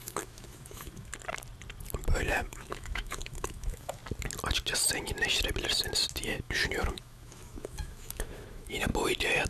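Close-miked chewing of a mouthful of soft chocolate biscuit cake with banana, with many small wet mouth clicks and one loud sudden knock about two seconds in.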